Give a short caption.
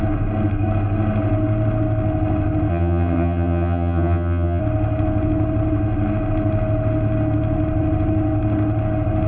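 Tractor engine running steadily while pulling a ten-wheel hay rake through cut hay.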